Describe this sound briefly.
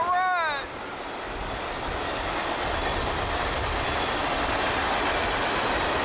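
Freight train tank cars rolling past close by: steady rumble and rattle of steel wheels on rail.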